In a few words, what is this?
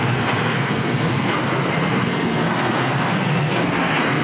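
crossing bell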